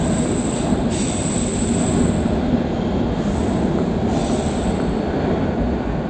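London Underground S stock train pulling out of the platform: a steady rumble of the cars, with the wheels squealing in high whines that come and go several times. The sound eases slightly as the last car enters the tunnel.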